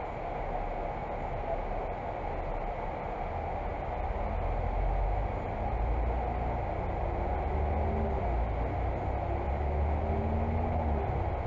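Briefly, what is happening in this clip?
Volvo Super Olympian double-decker bus heard from inside its upper deck: a steady engine and cabin rumble while it stands at a red light.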